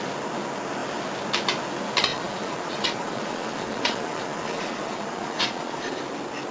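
Electric bug zapper's high-voltage grid snapping as insects hit it: about eight sharp, irregular cracks, some in quick pairs.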